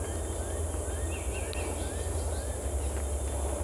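Forest ambience: a steady high-pitched drone of insects, with a short arched call note repeated a little more than twice a second and one faint click.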